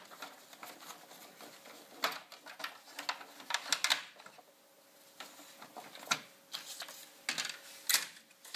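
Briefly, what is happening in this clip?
Hard plastic clicks, knocks and rattles as the waste toner container of a Konica Minolta bizhub C554e copier is handled, unlatched and slotted back into place.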